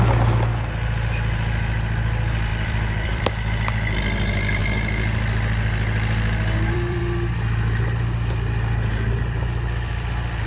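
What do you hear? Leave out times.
Small crawler bulldozer's diesel engine running steadily with a low, even hum as the dozer pushes soil.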